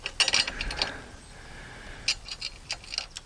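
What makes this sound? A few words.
TV bracket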